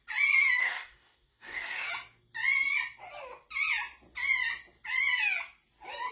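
Hog badger cubs crying: about ten short, high-pitched squealing cries, roughly one a second, with brief silences between them.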